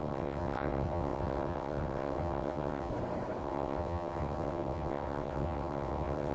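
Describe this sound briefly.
Steady low background hum and noise.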